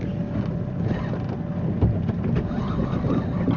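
Water slapping and rumbling against the hull of a small fishing boat, with a faint steady hum and scattered light clicks.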